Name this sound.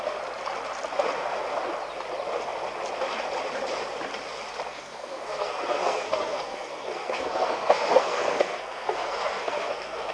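elephants splashing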